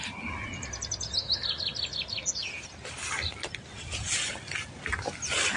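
A small songbird gives a rapid run of high chirping notes lasting about two seconds, then faint rustling and light footsteps through grass.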